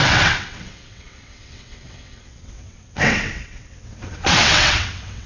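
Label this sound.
pad strikes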